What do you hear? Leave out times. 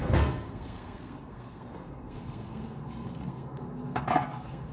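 Fresh peas being shelled by hand: pods cracking as they are split open, and peas clicking into a stainless steel mesh colander, heard as scattered short sharp clicks.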